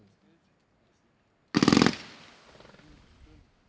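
Hoops Pyrotechnik 'Sunglow Strobe' F3 firework battery firing a fan-shaped volley: a rapid ripple of launch shots about one and a half seconds in, lasting under half a second and then ringing away.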